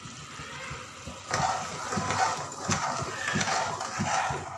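Slotted metal spoon stirring sugar syrup as it cooks in a metal kadhai, scraping the pan and stirring the liquid, over the faint sizzle of the syrup. The stirring gets louder and busier about one and a half seconds in.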